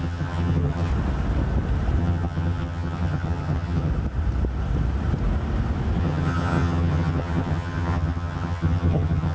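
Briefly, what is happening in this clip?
Car driving slowly over desert sand, heard from a microphone held outside the window: heavy wind buffeting the microphone over a steady low rumble of the car and its tyres.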